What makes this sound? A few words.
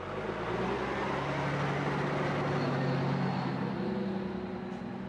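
semi-truck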